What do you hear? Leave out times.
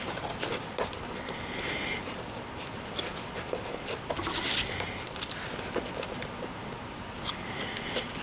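Handling noises from leatherwork: scattered small clicks and rustles as plastic sewing clips are moved on a leather moccasin and a metal rotary leather hole punch is set on the leather edge.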